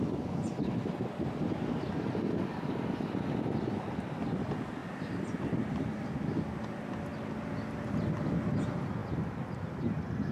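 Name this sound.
wind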